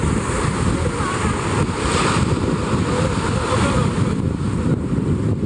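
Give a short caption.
Wind buffeting the microphone, a steady low rumble, over the wash of sea waves.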